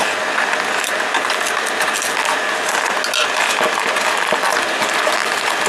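Cardboard shipping box being opened by hand: irregular scrapes, taps and crackles as a scissors point cuts through the packing tape and the flaps are worked loose.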